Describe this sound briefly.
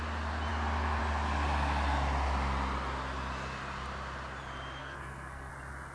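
A motor vehicle passing on the road below.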